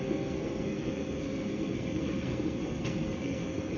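The last acoustic guitar note dies away within the first moment, leaving steady low room noise, with one faint click about three seconds in.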